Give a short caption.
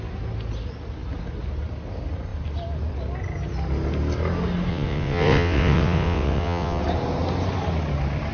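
City street traffic: car engines running at low speed in the street.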